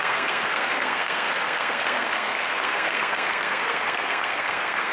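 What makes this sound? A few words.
audience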